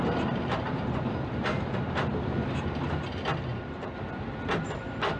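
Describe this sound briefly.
Container quay crane machinery heard from the operator's cab as the spreader lowers a container into a ship's hold.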